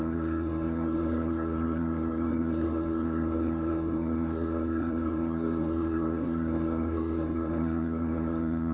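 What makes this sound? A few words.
hatchling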